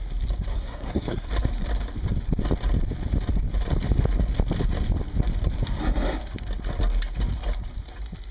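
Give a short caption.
Sport-On Explorer II off-road handbike rolling over a rough dirt forest trail, heard from a camera on its handlebars.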